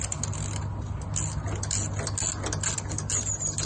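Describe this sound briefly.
Ratchet wrench clicking in quick runs as it turns a spark plug socket on an extension.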